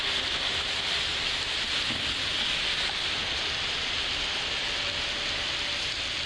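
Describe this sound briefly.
Heavy rain driven by storm-force wind: a steady, loud, even hiss that does not let up.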